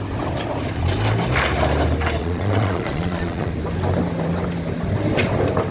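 Motorcycle engine running on the move, its low hum shifting up and down in pitch, with wind rushing over the microphone and a few short knocks.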